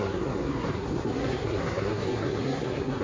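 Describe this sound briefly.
A pack of dirt late model race cars racing around a dirt oval, their V8 engines blending into one loud, steady roar.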